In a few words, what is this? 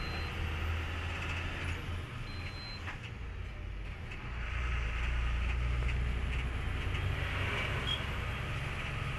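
truck engine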